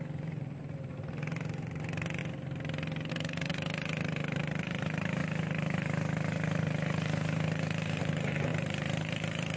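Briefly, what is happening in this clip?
A motor engine running at a steady pitch and getting steadily louder.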